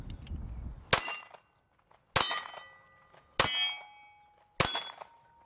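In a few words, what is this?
pistol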